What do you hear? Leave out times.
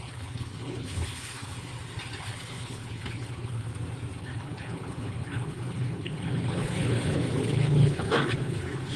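Shrimp paste sizzling in oil in a metal wok while a metal spatula stirs it, with occasional clicks of the spatula against the pan, over a steady low hum.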